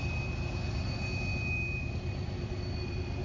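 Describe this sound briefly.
Freight train approaching and passing.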